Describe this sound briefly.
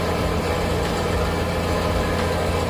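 A steady low mechanical hum, with a constant drone and no change.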